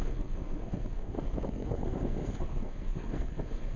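A car rolling slowly along a gravel driveway, heard from inside the cabin: a steady low rumble of engine and tyres with an irregular crackle from the gravel.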